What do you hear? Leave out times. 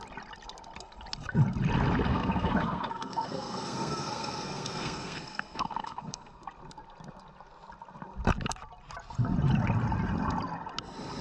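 Scuba regulator breathing heard underwater: a hissing inhale.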